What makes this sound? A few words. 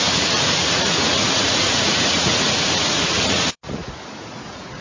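rushing water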